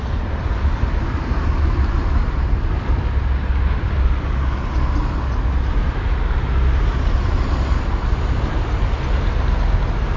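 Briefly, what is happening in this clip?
Steady low outdoor rumble with a haze of noise over it, the kind made by wind on the microphone and distant road traffic.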